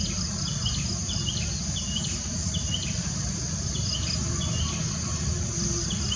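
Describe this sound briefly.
A steady, high-pitched insect chorus over a low rumble.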